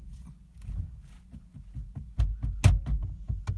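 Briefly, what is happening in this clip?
Sharp thumps and knocks as a Subaru Forester's steering wheel is struck on either side to jar it loose from the steering column.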